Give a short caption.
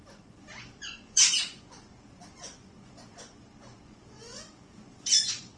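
Alexandrine parakeets calling: short soft chirps and whistles.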